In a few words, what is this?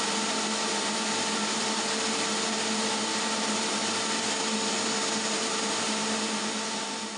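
router and vacuum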